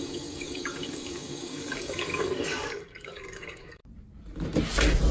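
Bathroom faucet running steadily into a sink for about three seconds. After a break, a sliding glass door is pulled open with a sharp clack about five seconds in, followed by a louder steady rush of noise.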